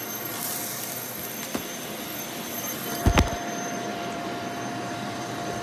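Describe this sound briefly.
Vacuum cleaner running steadily with a motor whine as its wand and floor head are pushed over carpet.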